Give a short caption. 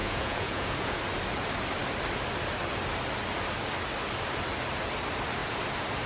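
Heavy steady rain during a thunderstorm, slowly easing.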